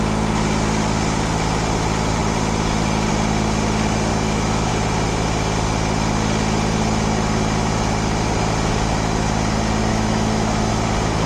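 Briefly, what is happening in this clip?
Kubota diesel engine of a Steiner 430 Max tractor idling steadily.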